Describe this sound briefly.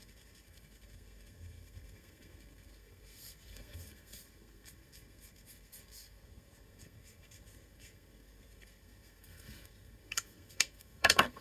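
Ohuhu alcohol marker nibs scratching faintly over card stock as a paper piece is coloured.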